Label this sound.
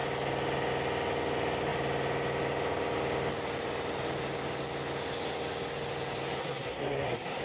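spray gun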